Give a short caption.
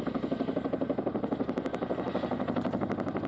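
Boeing CH-47F Chinook tandem-rotor helicopter in low, slow flight.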